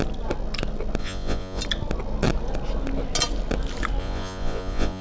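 Fingers squishing rice and dal together on a steel plate, with many short wet clicks and ticks, one sharper than the rest about three and a half seconds in. Close-miked chewing sounds mix in.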